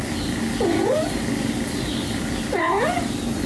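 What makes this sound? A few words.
cat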